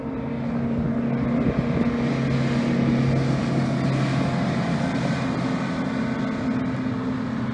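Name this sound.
outboard motor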